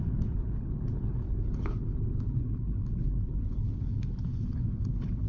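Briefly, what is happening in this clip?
Cabin sound of a 2024 Mercedes-Benz C220d, a four-cylinder diesel mild hybrid, on the move.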